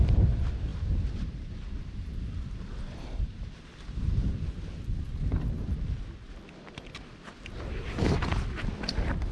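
Wind buffeting the camera microphone in gusts, easing off briefly twice. In the last few seconds there is crunching on loose gravel with a run of sharp clicks.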